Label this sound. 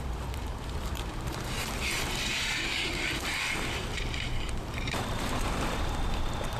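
rustling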